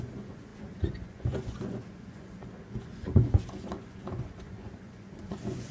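Paracord strands rustling and brushing against one another and against fingers while an 8-strand round braid is worked by hand, with small scattered ticks and a couple of soft knocks about three seconds in.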